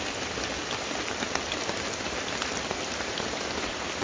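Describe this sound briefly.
Heavy rain falling steadily, with many separate drop hits.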